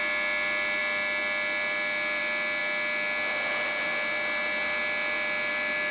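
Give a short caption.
CNC vertical turning lathe running under power, a steady machine whine made of several tones.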